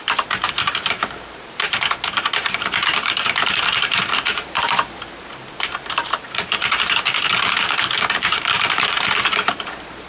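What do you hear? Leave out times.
Typing on a SCORPIUS M10TFL tenkeyless mechanical keyboard with red linear switches: a fast, dense patter of keystrokes, broken by a few short pauses.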